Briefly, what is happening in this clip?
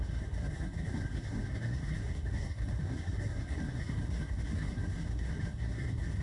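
Small-block Chevy 350 V8 idling steadily through Flowmaster 40 Series mufflers on a true dual exhaust with an X-pipe, heard from behind the tailpipes.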